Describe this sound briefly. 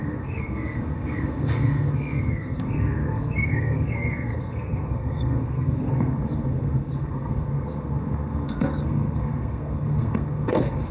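Outdoor night ambience: a steady low hum with birds chirping faintly throughout, broken by a few sharp clicks.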